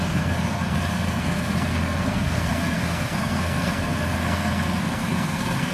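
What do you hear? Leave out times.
Kubota DC93 combine harvester's diesel engine and threshing machinery running steadily as it cuts rice, a low even hum with no change in speed.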